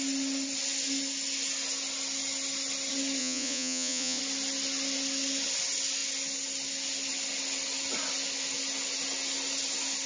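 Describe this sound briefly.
Oxy-fuel cutting torch on a CNC torch table, hissing steadily as it cuts steel plate, with a steady low hum underneath.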